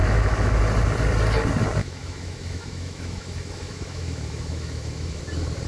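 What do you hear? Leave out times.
Engine of a custom-built 4x4 FSO Polonez pickup running as it drives off-road over gravel.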